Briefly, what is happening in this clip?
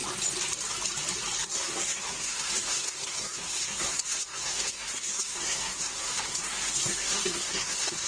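Steady rushing of running water, with the scrape and clack of a plastic spoon stirring stiff dough in a stainless steel bowl.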